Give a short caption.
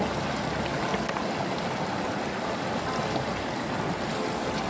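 Shallow river water rushing steadily over stones.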